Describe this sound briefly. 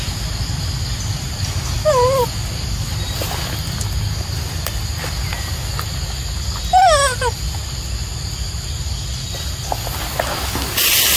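Forest ambience: a steady high-pitched insect drone over a low rumble, with a few short animal calls that fall in pitch.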